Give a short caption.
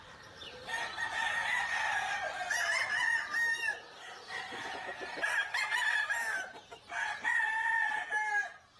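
Several gamefowl roosters crowing over and over, their crows often overlapping, with some clucking between them.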